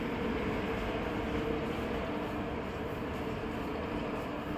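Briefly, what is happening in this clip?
Bharat Gaurav tourist train of Indian Railways running on a track across the platform.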